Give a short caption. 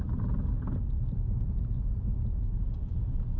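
Steady low rumble of a car's engine and tyres on wet road, heard from inside the cabin, with scattered small clicks and ticks.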